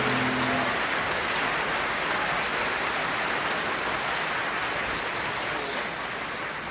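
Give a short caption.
Theatre audience applauding.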